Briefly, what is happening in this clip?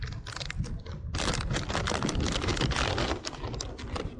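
Close-up handling noise of fishing tackle: a long run of irregular clicks, taps and crackles, with a low rumble underneath.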